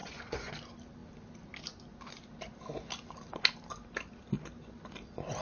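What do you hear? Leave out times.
Close-up chewing of a mouthful of galbi (Korean marinated ribs), with scattered wet mouth clicks and smacks at an irregular pace.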